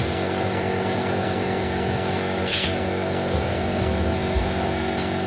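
A steady engine-like drone that holds one pitch throughout, with two brief noisy bursts, one right at the start and one about two and a half seconds in.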